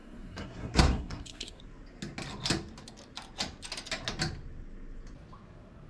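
A steel shoe locker door shuts with a bang about half a second in. A run of metallic clicks and rattles follows as a combination padlock is handled on the door's hasp and snapped shut.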